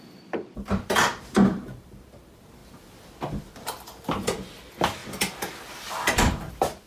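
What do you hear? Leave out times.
Clicks and knocks from an apartment's front door being shut and locked with a key, in a small entryway.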